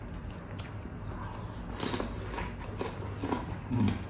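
Close-miked eating sounds: chewing, lip smacks and small irregular clicks from people eating crispy pata with their hands, over a steady low hum. There is a louder low bump about four seconds in.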